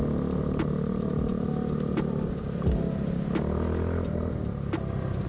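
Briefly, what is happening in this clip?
Small scooter-type motorbike's engine running under way, its pitch shifting with speed.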